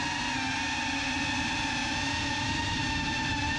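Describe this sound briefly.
GEPRC CineLog35 FPV cinewhoop's motors and propellers whining steadily, heard from the onboard camera. The whine's pitch wavers slightly up and down throughout.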